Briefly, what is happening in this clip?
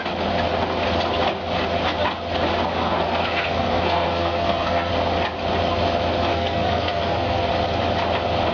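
Skid steer engine and hydraulic Simex rotor crusher bucket running steadily as they crush demolition rubble.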